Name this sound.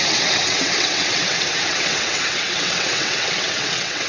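river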